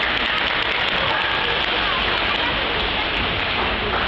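Steady rush and splash of churning pool water as dolphins push a standing trainer across the surface of the pool.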